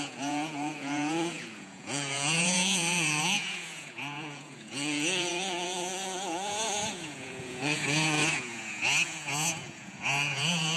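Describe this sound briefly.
Small two-stroke engine of a nitro radio-controlled off-road car, revving up and down over and over as it is driven.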